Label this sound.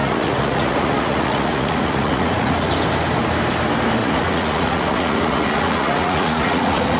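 funicular railway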